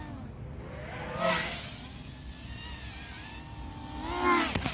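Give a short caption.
FPV racing quadcopter's electric motors whining, pitch rising and falling with the throttle.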